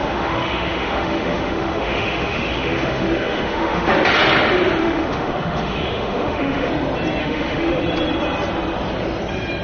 St. Matthews, Louisville, KY, USA - Consuming
Next to rides for children inside of a shopping mall. Shoppers passed by and children played nearby.
Recorded on a Zoom H4n.